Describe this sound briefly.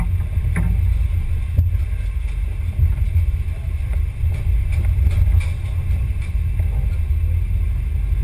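Steady low rumble picked up by the camera riding on an RC rock crawler as it drives over a bumpy dirt trail, with a few light clicks.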